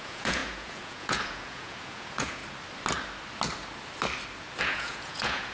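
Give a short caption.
Chopping.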